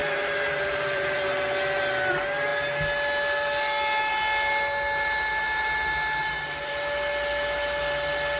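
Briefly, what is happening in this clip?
Lamello Zeta P2 biscuit joiner running with a steady whine.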